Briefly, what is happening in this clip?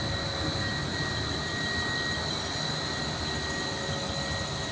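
Plastics compounding line with a twin-screw force feeder and single-screw extruder running steadily: a constant machine drone with a high steady whine on top.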